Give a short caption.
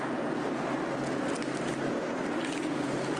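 Steady machine noise with a low hum, running at an even level throughout.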